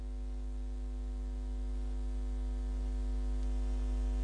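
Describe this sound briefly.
Steady electrical mains hum with a stack of overtones, no voices or crowd, slowly growing louder.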